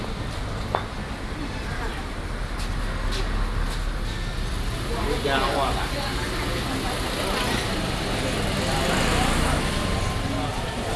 南館公有零售市場, Nanxing St., Yilan City - Walking in the market
Walking in the market, Traffic sound, Garbage truck arrives.
Yilan County, Taiwan, 7 December 2016